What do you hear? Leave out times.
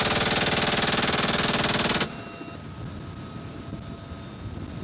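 Door-gun fire from a UH-1Y Venom helicopter: a short burst as it opens.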